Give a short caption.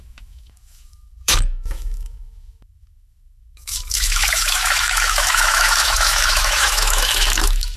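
Plastic ramen packaging crackling as it is handled.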